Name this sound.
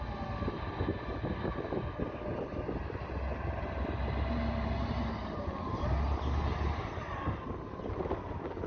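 motor grader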